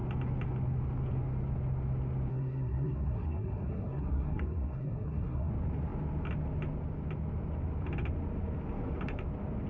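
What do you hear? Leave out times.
Bus diesel engine running steadily under way, heard from inside the cabin as a continuous low drone, with frequent light rattling clicks throughout.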